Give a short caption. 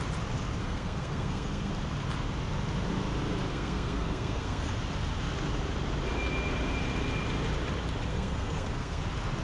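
Road traffic heard from a motorbike riding through heavy city traffic in the rain: a steady low rumble of engines and road noise.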